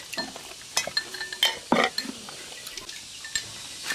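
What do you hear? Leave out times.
Tableware clinking at a meal: utensils knocking against bowls and a rice pot in a scattered series of short clinks, some ringing briefly, as rice is dished out.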